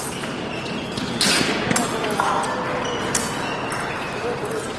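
Echoing large-hall background: indistinct distant voices with several sharp knocks and thuds scattered through, over a faint steady high-pitched tone.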